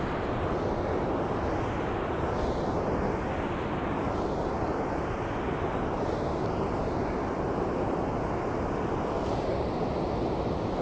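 Steady rushing noise of water running through a dam's gates, even throughout with no distinct events.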